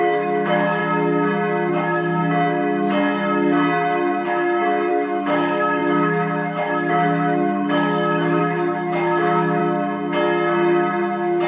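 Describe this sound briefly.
Steel church bells from the Bochumer Verein, cast in 1921, swinging and ringing together as a full peal, the strokes overlapping irregularly over a sustained hum. Only the d¹ and f¹ bells of the h°–d¹–f¹ diminished-triad peal ring, because the h° bell is not yet allowed to ring on its new motor; the uploader says the f¹ keeps dropping strokes since the restoration.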